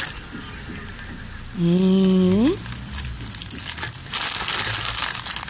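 Clear plastic packaging bag crinkling as it is handled and opened: briefly at the start, then steadily over the last couple of seconds. About one and a half seconds in, a woman gives a short hummed 'mm' that rises in pitch at its end.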